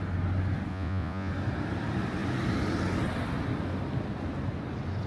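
A car driving past on the street, its tyre and engine noise swelling to a peak about halfway through and then fading, over a steady low traffic rumble.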